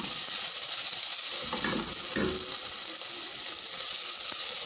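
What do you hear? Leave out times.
Chopped onion sizzling in hot oil with cumin seeds in a metal pot as it is sautéed, a steady frying hiss. A wooden spatula stirs it, with a few scrapes against the pot.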